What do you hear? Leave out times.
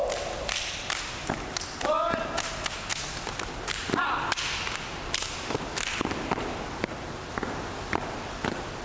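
Step team stepping: a rapid, continuous rhythm of foot stomps and hand claps.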